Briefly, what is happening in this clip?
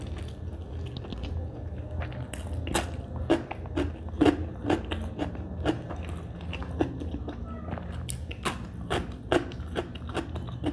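A woman chewing mouthfuls of rice with mutton curry and a crisp fried topping, with many sharp crunches.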